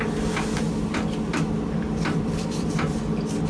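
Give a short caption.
Key card being swiped and tapped again and again against a lift's card reader: scattered plastic clicks and taps.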